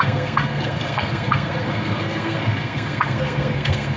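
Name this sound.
turkey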